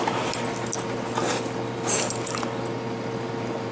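Small dog's metal collar tags clinking a few times as it shifts on its toys, with a short rustle of it mouthing and moving against the tennis balls and rope toy.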